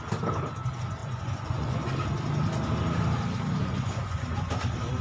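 Steady low engine rumble of a vehicle, growing louder about two seconds in.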